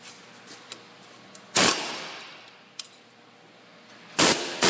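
Husky pneumatic air hammer firing short bursts of steel-on-steel clanging against the end of the rear half shaft, driving it free of the wheel hub. One burst comes about one and a half seconds in and rings off; two quick bursts follow near the end.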